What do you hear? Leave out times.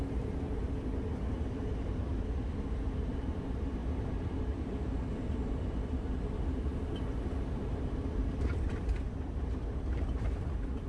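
Steady road and engine drone inside a vehicle's cabin while it cruises at highway speed, a low rumble with a faint steady hum.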